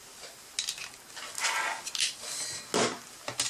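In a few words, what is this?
handling noise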